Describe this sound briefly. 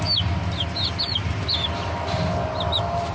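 Young chicks peeping.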